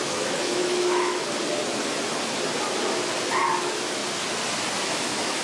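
Steady rushing of a man-made waterfall inside a rock tunnel, with two short faint calls over it, about a second and a half and three and a half seconds in.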